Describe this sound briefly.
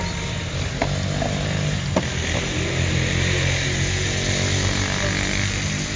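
Hot oil sizzling steadily in a large aluminium pot of frying kofta, over a steady low hum.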